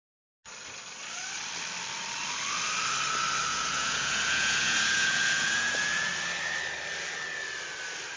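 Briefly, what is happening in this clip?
Motor and propeller of a home-built radio-controlled Demoiselle model plane whining at takeoff power.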